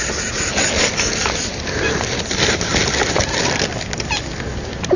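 Street cats around a person's legs being petted: rustling and crinkling in the first couple of seconds, then a short low cat call near the end.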